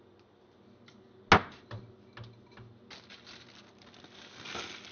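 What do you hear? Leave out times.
Kitchen tableware sounds.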